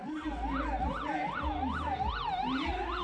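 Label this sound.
siren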